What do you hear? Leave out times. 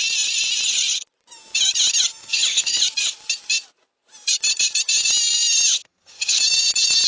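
Handheld electric etching pen buzzing as its tip engraves letters into the tin-plate lid of a can.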